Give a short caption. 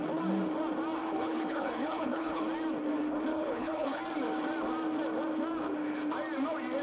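CB radio channel 6 (27.025 MHz) AM skip heard through a shortwave receiver: several distant stations talk over one another in garbled, distorted speech.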